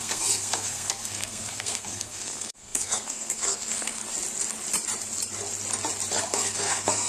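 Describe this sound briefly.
Sliced onions and dried red chillies frying in mustard oil in a steel kadhai, sizzling steadily while a spatula scrapes and clatters against the pan as they are stirred. The onions are being fried until done, as the base of the masala.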